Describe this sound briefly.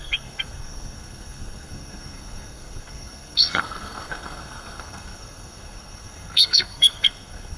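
Bald eagles giving their alarm chatter.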